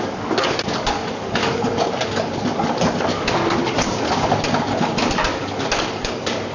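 Automated soldering machine at work, with irregular mechanical clicks and clatter over a steady noisy background.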